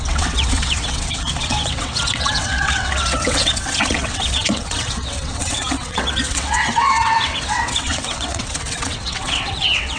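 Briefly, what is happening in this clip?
Pekin ducklings peeping.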